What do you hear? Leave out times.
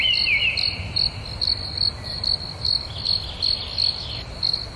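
A cricket chirping in a high, evenly pulsed rhythm, with birds calling over it in short twittering runs that fall in pitch.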